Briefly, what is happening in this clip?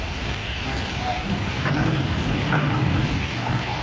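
Vehicles' engines running as cars drive off a ferry across a steel pontoon, with people's voices around. Louder swells come a few times, each with sharp clanks and a short pulsing tone like a horn.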